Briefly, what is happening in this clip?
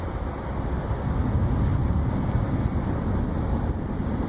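Wind from a passing thunderstorm buffeting the microphone: a steady, rushing low rumble.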